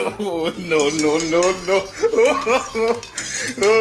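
Metal spoons clinking and scraping on plates as food is eaten, with a voice on long, wavering pitched notes running over it.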